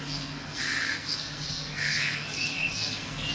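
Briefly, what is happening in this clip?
Birds calling over and over, short harsh calls mixed with chirps, over a low steady background hum.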